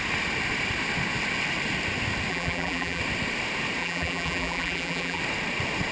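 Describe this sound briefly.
Steady rushing of river water pouring over a low dam and churning in the whitewater at its foot.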